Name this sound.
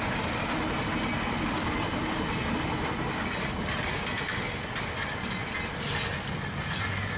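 steam train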